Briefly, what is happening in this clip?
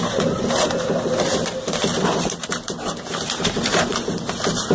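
Scissors cutting through magazine and newspaper pages: many short, crisp snips, with paper rustling as the sheets are handled.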